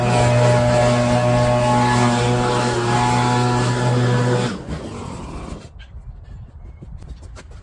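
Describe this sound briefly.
A small motor of a garden power tool runs at a steady speed.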